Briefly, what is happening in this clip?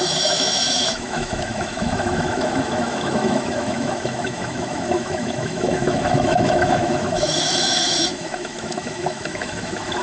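Scuba diver breathing through a regulator underwater.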